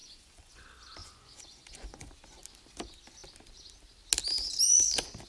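Small clicks and scrapes of a pocket knife cutting the seal on a cardboard box, with birds chirping several times near the end.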